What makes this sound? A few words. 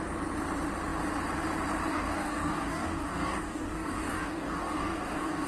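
tractor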